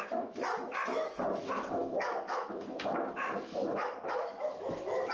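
A dog barking rapidly and repeatedly, about three barks a second, stopping just before the end.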